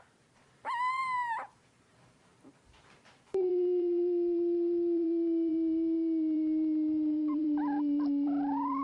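Animal cries: two drawn-out, arching calls, then a long, steady low tone that slowly falls over about six seconds. Higher howling cries start near the end.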